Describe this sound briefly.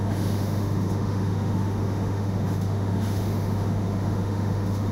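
Steady low hum over background hiss, with a few faint, scattered clicks of a computer mouse as spreadsheet rows are selected and menus opened.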